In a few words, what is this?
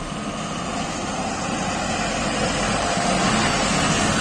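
dump truck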